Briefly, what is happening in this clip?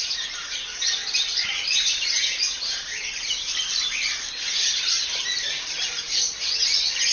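Many caged aviary birds chirping and twittering at once, a dense, continuous chatter of short high calls.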